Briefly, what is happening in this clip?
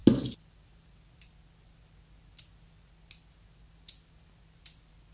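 Small neodymium magnetic balls clicking sharply as they snap together against one another.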